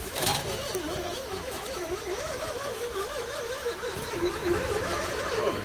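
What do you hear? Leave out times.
Small electric motor and gearbox of an RC rock crawler whining, the pitch rising and falling as the throttle is worked.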